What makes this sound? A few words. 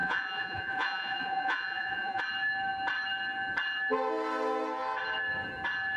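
crossing bell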